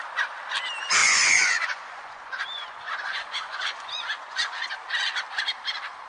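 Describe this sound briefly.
A flock of gulls calling, many short overlapping calls over a steady background hiss.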